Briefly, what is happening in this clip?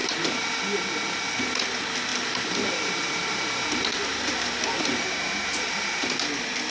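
HP LaserJet Pro MFP M177fw colour laser printer running with its side cover off as it initializes.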